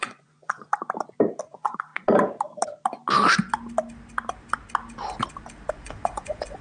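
Mouth clicks and beatbox-style vocal sounds imitating tap dancing. From about three seconds in they give way to a fast run of light taps, fingers drumming on a tabletop like tap shoes.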